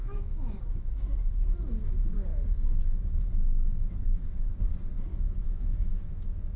新烏公路, 烏來區忠治里, New Taipei City - Inside the bus
Inside the bus